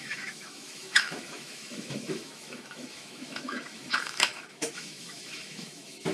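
Small plastic lids clicking and clacking against a wooden floor: a sharp click about half a second in, a cluster of clicks around three and a half to four and a half seconds in, and two more near the end.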